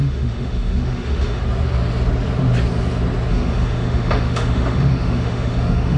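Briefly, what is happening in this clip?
Steady low mechanical hum of shop background noise.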